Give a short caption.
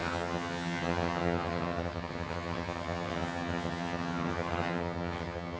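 Large sea waves breaking on a beach in a continuous wash of surf that swells and ebbs, with wind buffeting the microphone.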